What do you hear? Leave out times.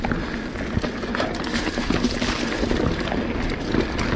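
Mountain bike riding along a dirt singletrack trail: tyres rolling over dirt and roots while the bike rattles and knocks over bumps, with many short sharp clicks throughout.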